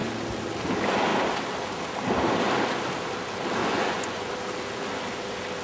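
Outboard-powered plastic motorboat running past, with three swells of rushing water wash about a second and a half apart as its spray and wake splash, over a faint steady engine hum.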